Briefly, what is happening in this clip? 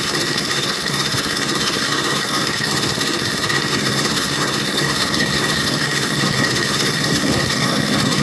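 An ordinary household sewing machine, about 18 years old, running steadily as it stitches free-motion embroidery on cloth stretched in a hoop.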